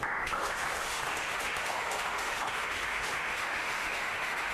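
Audience applauding, starting suddenly just after the start and going on at a steady level.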